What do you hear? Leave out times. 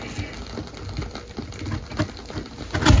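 Soft taps and scrapes of small objects being handled on a table.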